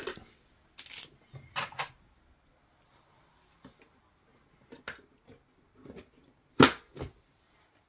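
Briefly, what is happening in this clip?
Hands swapping a DDR2 memory stick in a motherboard's RAM slot: scattered plastic clicks and knocks with handling noise between them.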